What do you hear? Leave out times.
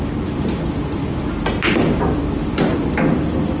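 Pool balls clacking in a 9-ball game: about seven sharp knocks of cue and balls striking, spaced unevenly.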